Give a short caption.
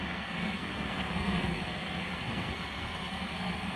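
Wind rush and road rumble picked up by an action camera on a road bike's handlebars while riding in a bunch: a loud, steady rush with a constant low drone.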